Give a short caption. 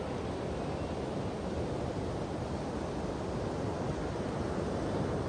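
Surf breaking and washing up a sandy beach: a steady rush that swells and ebbs slowly.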